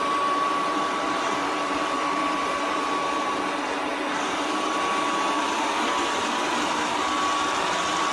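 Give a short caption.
Robot vacuum cleaner running on a hard wooden floor: a steady whirring hum with a thin high whine that comes and goes.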